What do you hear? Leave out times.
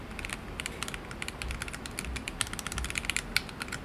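Continuous fast typing on a Corne split keyboard in an open case, with factory-lubed Banana Split 62 g linear switches in nylon and polycarbonate housings and PBT keycaps: a steady run of keystrokes.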